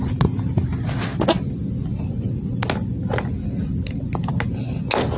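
Handling noise: scattered clicks, taps and brief rustles as a flathead screwdriver is fetched and brought to the laptop, with a sharper knock near the end.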